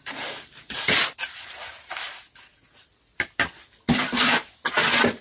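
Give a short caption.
Trowels scraping through wet cement mortar as it is packed and smoothed on a brick stove.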